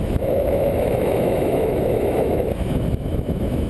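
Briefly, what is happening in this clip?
Loud, steady wind rush on the microphone from the airflow of a paraglider in flight, with a few swells in its pitch.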